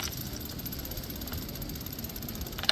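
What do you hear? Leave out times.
Bike-share bicycle rolling along a city street: a steady low rumble with frequent light rattles and clicks.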